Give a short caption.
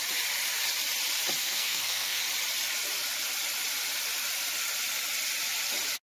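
Bacon sizzling in a frying pan: a steady hiss with scattered crackles and pops.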